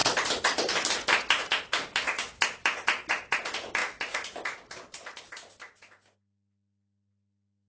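Hands clapping in a quick, irregular run that thins out and fades away over about six seconds. The sound then cuts off to silence with only a faint low hum left.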